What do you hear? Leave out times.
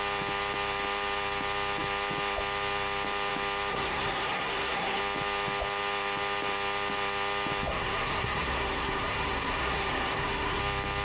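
A steady electrical hum made of many fixed tones.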